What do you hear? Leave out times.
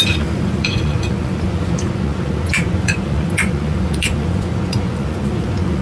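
A metal fork clinking and tapping against a plate while cake is eaten: about a dozen short, sharp clinks at irregular intervals, some with a brief ring. A steady low hum runs underneath.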